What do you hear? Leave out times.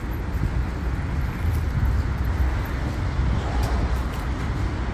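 Steady urban road traffic: cars running past on a city street, a continuous low rumble with a few passing swells.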